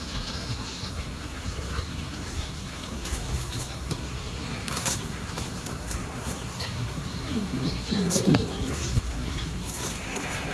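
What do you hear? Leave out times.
Mouflon ram feeding on acorns on the ground: faint scattered crunching and clicking of the nuts.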